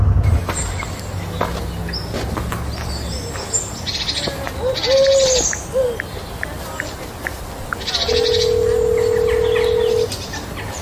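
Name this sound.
motorcycle engine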